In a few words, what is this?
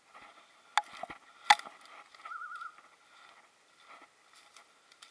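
beeper collar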